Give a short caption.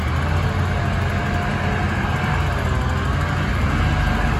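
Bucket truck engines running steadily under a low rumble.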